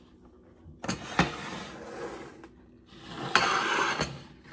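Handling noise: two spells of rubbing and scraping, each with a sharp knock or two, as a plate and utensils or the phone are moved about on the stovetop.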